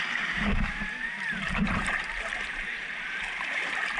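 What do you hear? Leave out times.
Sea water lapping and splashing around a camera held at the water's surface.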